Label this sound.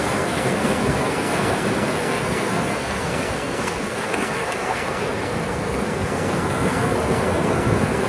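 ocean waves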